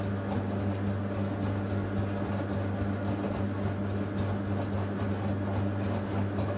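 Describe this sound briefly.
Candy Superautomatic 98 front-loading washing machine's wash motor humming steadily as it turns the drum of wet towels.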